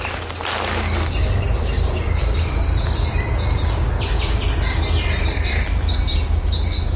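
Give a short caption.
Wild birds chirping and calling on and off, over a low steady rumble. A few sharp clicks.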